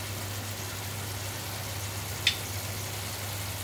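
Steady low hum over a faint hiss of tomato-onion masala frying in oil in the pan, with one short sharp click about two and a half seconds in.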